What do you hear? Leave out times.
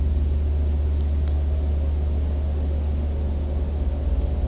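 Steady low rumble, with a faint tick or two above it.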